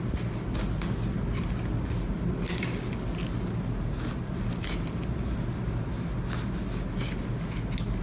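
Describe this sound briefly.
Scissors snipping through the cotton padding under a cut fiberglass cast, a series of faint, irregularly spaced snips over a low steady hum.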